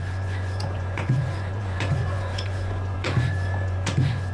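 Scattered light taps and knocks of a wooden rolling pin and hands on the counter as a stuffed potato paratha is turned, pressed and rolled out, over a steady low hum.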